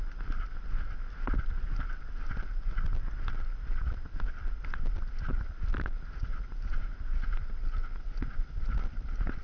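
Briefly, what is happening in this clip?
Horses' hooves knocking irregularly on a sandy trail, heard from the saddle, under a constant low rumble and bumping from the camera riding with the horse.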